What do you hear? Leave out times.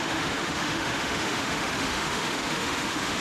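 Steady rush of river water spilling through a gap between rocks at close range, an even hiss and roar with no breaks.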